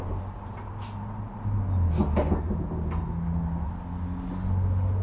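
A few sharp clicks and knocks, as of a cupboard door being opened and shut while a cloth is fetched, over a low rumble that swells twice.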